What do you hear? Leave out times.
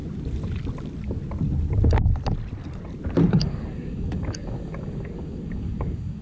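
Wind rumbling on the microphone aboard a fishing kayak, with scattered knocks and clicks of gear against the hull.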